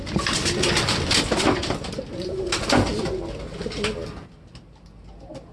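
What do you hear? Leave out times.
Pigeons cooing.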